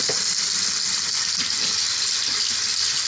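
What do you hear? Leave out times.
Bathroom sink faucet running, a steady rush of water into the basin.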